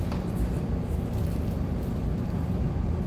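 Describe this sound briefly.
Eating fried chicken by hand in plastic gloves: scattered crisp crunches and clicks over a steady low rumble of room noise.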